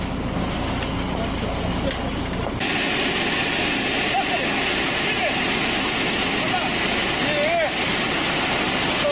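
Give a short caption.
Ready-mix concrete truck discharging wet concrete down its chute.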